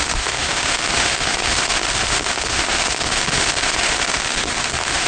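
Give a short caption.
Steady heavy rain, a dense hiss packed with many sharp taps of drops striking close surfaces.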